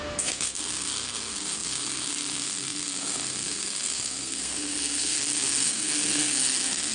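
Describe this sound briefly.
MIG welder arc crackling as steel box section is welded: two short welds.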